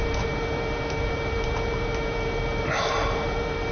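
Light clicks of a computer input device: one sharp click at the start, then a few faint scattered ticks, over a steady electrical hum. A short breath-like rush comes about three seconds in.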